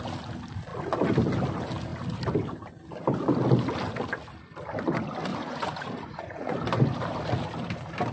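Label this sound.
boat hull water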